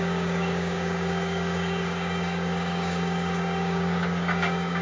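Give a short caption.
Bobcat compact track loader's diesel engine running at a steady speed as the machine drives slowly forward.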